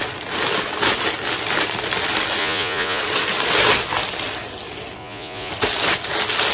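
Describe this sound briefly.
Clear plastic packaging bag crinkling and rustling as it is handled and opened, with a few louder crackles.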